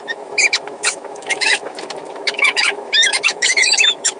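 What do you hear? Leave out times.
Felt-tip marker squeaking across cardboard in quick, irregular strokes as numbers are written on the boxes. A steady low hum runs underneath.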